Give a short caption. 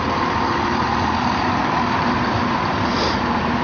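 Class 170 Turbostar diesel multiple unit pulling away from the platform, its underfloor diesel engines working under power.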